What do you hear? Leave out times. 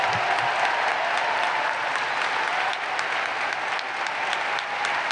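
A large audience applauding, a dense spatter of many hands clapping.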